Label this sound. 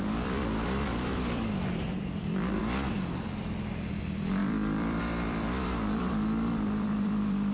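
ATV engine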